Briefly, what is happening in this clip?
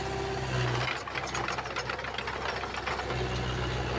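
Diesel engine of a Komatsu bulldozer running under load, with steady metallic rattling and clatter over the engine note.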